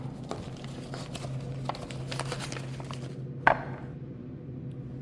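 Paper wrapping being torn and crumpled off a small package, a dense run of rustles and crackles, then one sharp knock just before three and a half seconds in. A faint steady low hum sits underneath.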